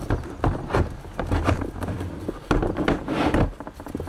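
MaxTrax nylon recovery boards knocking, clacking and scraping against the mount and the diamond-plate canopy door as they are set back into a quick-release mount: irregular clatter, busiest around three seconds in.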